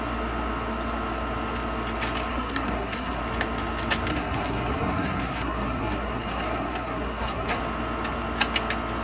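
Steady low room hum with scattered light clicks and taps, a few close together near the end.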